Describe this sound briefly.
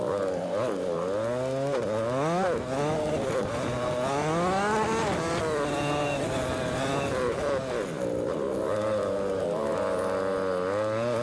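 ATV engine running while riding over rough grass, its pitch rising and falling with the throttle.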